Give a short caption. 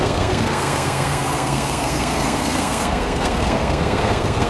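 Norwood LumberMate 2000 portable band sawmill running, its gas engine steady as the band blade saws boards off a white oak cant.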